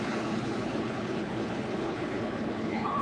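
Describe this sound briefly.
Inside a Toei 10-300 series subway car at a station stop: steady train and station noise.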